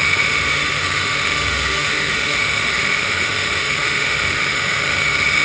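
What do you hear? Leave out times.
Vintage snowmobile engine running at a steady cruising speed, its pitch holding nearly constant, with wind buffeting the microphone.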